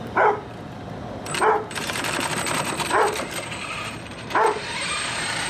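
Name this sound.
dog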